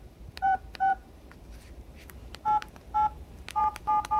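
Samsung SCH-U320 flip phone's keypad beeping as keys are pressed to type a text: short two-tone beeps, three in the first second, a pause, then a quicker run of five. The pitch changes between groups as different keys are pressed.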